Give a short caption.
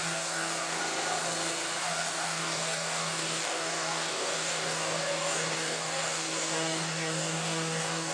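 John Deere farm tractor's diesel engine running flat out under heavy load while pulling the sled.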